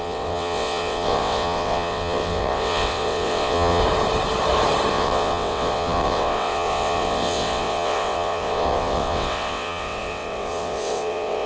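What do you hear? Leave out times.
Airbus A321neo's CFM LEAP-1A turbofan engines running at taxi power.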